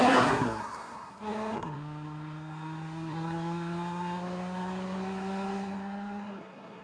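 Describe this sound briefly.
Audi RS3's 2.5-litre turbocharged five-cylinder engine accelerating hard past several times. Its note climbs through each gear, with quick upshifts that drop the pitch.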